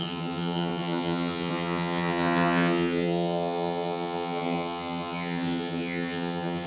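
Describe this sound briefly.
A motor vehicle passing close by on the road.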